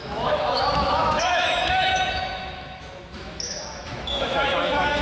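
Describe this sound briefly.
Basketball game sounds in a large hall: a ball bouncing on the wooden court, with players' shouts and calls, all echoing.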